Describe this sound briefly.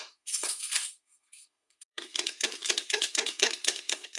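Metal parts of a circular saw's motor armature clinking as they are set up in a press: a few separate knocks and a short rattle.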